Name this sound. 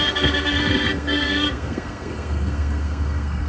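vehicle horn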